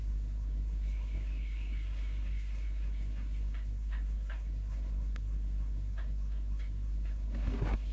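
Steady low electrical hum, with faint scattered ticks and a short cluster of louder knocks about seven and a half seconds in.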